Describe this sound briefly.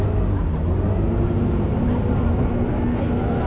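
Motorboat engine running steadily with a deep rumble, water and wind rushing past, with faint voices under it.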